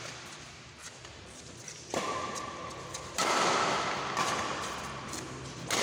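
Badminton rackets striking a shuttlecock during a doubles rally: several sharp hits, the loudest about three and a half seconds in, each ringing out in the echo of a large hall.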